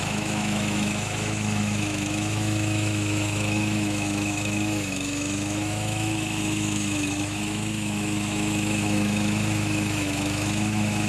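Briggs & Stratton 550EX 140cc engine on a walk-behind push mower, running steadily at cutting speed as it mows wet grass. Its pitch sags briefly about halfway through, then recovers.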